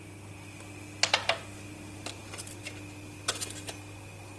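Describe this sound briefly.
A steel pipe-forming tool clinking and clattering against a gas hob and its pan supports several times.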